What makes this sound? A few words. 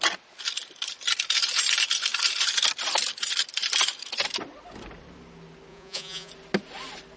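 rattle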